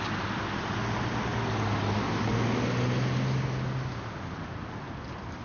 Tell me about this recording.
most of thepedestrian signals in downtown Oakland go on 24/7 /that is about every 90sec. or so, making life of "sound sensitive" people living nearby very interesting - as a part of most annoying sounds - part 2.